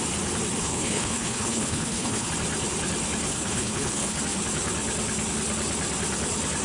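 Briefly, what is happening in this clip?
Sawmill band saw running and ripping lengthwise through a teak log: a steady machine drone under the hiss of the blade in the wood.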